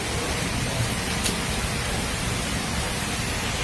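Steady hiss of heavy monsoon rain, with one short sharp tick about one and a half seconds in.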